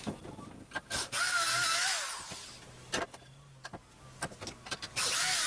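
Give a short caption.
Drill boring pocket holes in a 2x4 held in a Kreg pocket-hole jig.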